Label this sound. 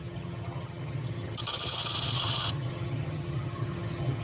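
welder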